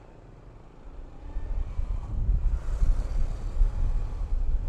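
Motorcycle riding off and gathering speed. From about a second in, a low, uneven rumble of wind on the microphone grows loud and stays.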